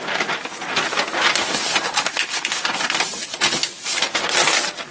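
A sheet of paper rustling and crinkling as it is picked up and handled, with small sharp ticks and taps among the rustle.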